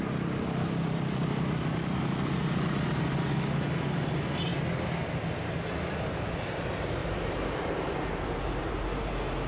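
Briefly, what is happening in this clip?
Boeing 777 airliners landing, heard from close beside the runway: a steady jet engine noise.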